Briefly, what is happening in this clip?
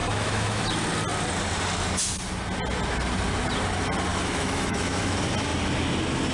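Busy city street traffic: engines of passing trucks, buses and cars with a steady low rumble.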